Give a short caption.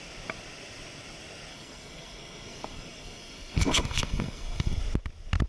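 A mountain creek and small waterfall running steadily over rocks, interrupted by several loud, brief bursts of noise in the first two-thirds.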